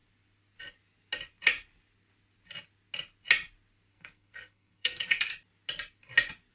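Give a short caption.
Metal hand tools clinking on a crankshaft puller and engine casing as a spanner works the puller's nut: irregular sharp metallic clinks with a brief ring, some single and some in quick clusters of three or four.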